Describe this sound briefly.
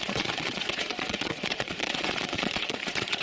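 Heavy downpour pelting down: a dense, steady crackle of drops striking hard surfaces close by.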